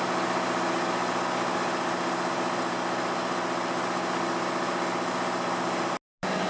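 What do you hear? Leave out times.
JR Hokkaido KiHa 183 series diesel express train idling at a standstill: a steady engine hum with several level tones, broken by a couple of brief dropouts.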